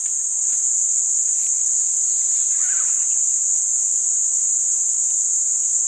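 Insect chorus from the rainforest: a steady, high-pitched continuous drone that does not let up.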